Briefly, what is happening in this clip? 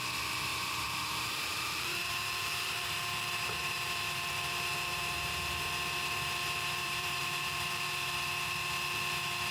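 Braun electric epilator running on its own, a steady high motor whine with a rattling buzz.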